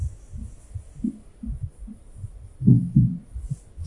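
Marker writing on a whiteboard: soft, irregular low thuds as the pen strokes press on the board, with a faint steady hiss, a little busier about three seconds in.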